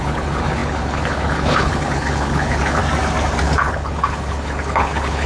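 Hot oil sizzling and bubbling steadily in a kadhai as onions and spice paste fry. A few short clicks come from about one and a half seconds in.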